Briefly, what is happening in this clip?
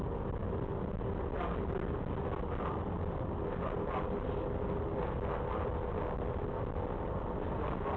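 Seattle Center Monorail's original 1962 Alweg electric train running along its beam, heard from inside the car: a loud steady rumble with a steady hum and a few scattered knocks.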